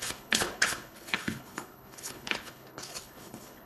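A deck of oracle cards being shuffled by hand: quick papery slaps of cards against cards, about three a second, thinning out and stopping shortly before the end.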